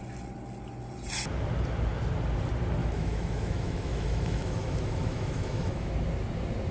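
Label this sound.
ambient noise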